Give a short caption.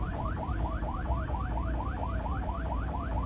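Ambulance siren on a fast yelp, sweeping rapidly and evenly over and over, with the low rumble of the ambulance's engine and tyres underneath, heard from inside the cab.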